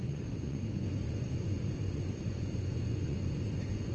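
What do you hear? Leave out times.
Airliner flight-deck background, a steady low rumble and hum.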